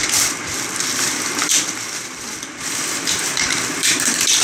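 Thin plastic bag crinkling and rustling as it is handled, with sharp crackles about one and a half seconds in and again near the end.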